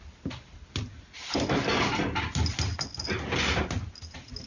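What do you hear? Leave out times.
A kitten at play: scuffling paws and the wicker basket knocking and scraping on a wooden floor.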